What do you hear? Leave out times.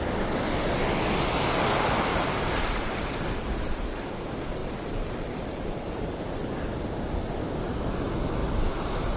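Ocean surf breaking and washing up a beach in a heavy swell, rising and falling in slow surges.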